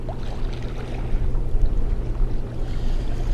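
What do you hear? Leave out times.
Wind rumbling on the microphone over choppy lake waves lapping and splashing.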